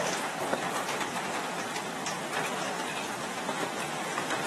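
Steady rain falling, an even hiss sprinkled with sharp ticks of single drops striking close by.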